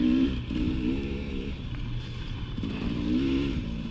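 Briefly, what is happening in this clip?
KTM 300 two-stroke dirt bike engine under constant throttle changes, its revs rising and falling again and again as it is ridden over a trail.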